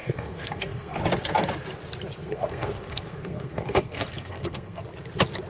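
Small waves slapping against the hulls of jet skis floating at rest, with irregular sharp knocks, loudest about a second in and again near the end, and faint indistinct voices.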